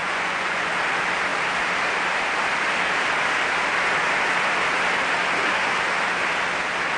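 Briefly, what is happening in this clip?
Theatre audience applauding steadily.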